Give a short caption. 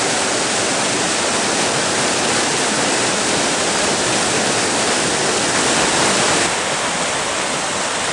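Rushing white water of river rapids, a steady loud noise.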